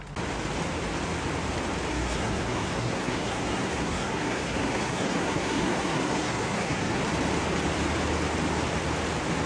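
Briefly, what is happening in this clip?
Steady rain falling on garden foliage.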